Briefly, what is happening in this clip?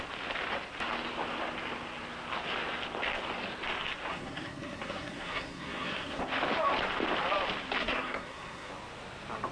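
Fistfight in a dirt street.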